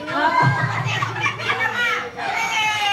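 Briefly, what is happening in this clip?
Excited children's voices, high-pitched shouts and calls, overlapping with adults talking in a crowded group.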